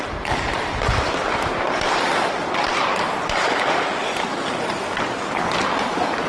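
Hockey pucks clacking sharply off stick blades at irregular intervals during a one-touch passing drill, over a steady scraping hiss of skates on ice.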